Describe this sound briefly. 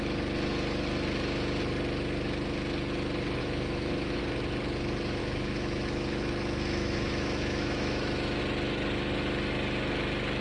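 Steady hum of an engine running at an even idle, unchanging throughout.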